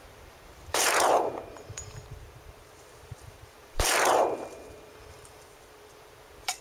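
Two pistol shots from a Glock 20 in 10mm Auto, about three seconds apart, each with a short echoing tail. Near the end comes a shorter, sharper crack.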